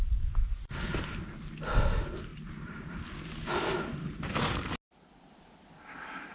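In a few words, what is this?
breathing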